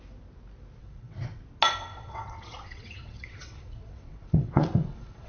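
A small drinking glass clinks against a ceramic bowl with a short ringing tone, then lemon juice is poured from the glass into the bowl. Two dull knocks come close together near the end.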